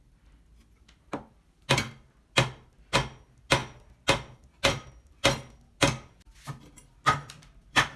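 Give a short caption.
Repeated hammer blows on the rusty drill press, knocking at seized parts to free the chuck.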